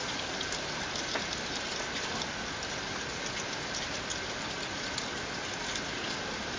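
Baby possums nibbling and chewing food: faint, irregular high clicks and ticks, several a second, over a steady hiss.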